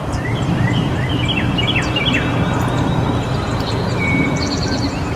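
Small songbirds chirping and singing: a run of short rising chirps in the first half, then a brief high trill near the end, over a steady low background rumble.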